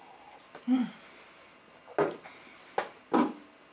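A short closed-mouth "mm" after a sip of tea, then three sharp knocks in the second half, the loudest first and last: a ceramic mug being set down.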